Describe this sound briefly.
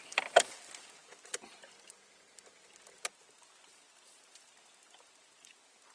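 Handling noise of the camera being turned around in a small boat.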